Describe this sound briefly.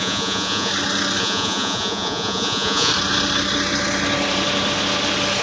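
Large truck's diesel engine running steadily at low revs.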